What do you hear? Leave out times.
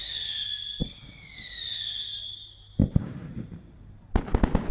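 Fireworks.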